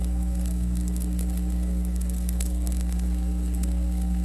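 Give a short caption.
Steady electrical hum and faint hiss with scattered light clicks, the noise floor of a silent film transfer with no program sound.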